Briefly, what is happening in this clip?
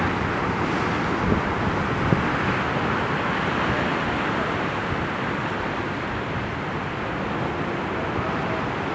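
Sea surf rushing and washing over shoreline rocks, a steady roar of breaking waves, with wind buffeting the microphone.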